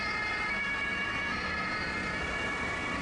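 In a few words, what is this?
siren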